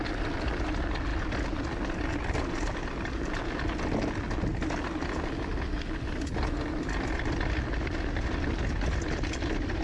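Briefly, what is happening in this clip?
Mountain bike rolling fast down a dirt singletrack: a steady rush of wind over the microphone on top of the tyres running on dirt and the rattle of the bike.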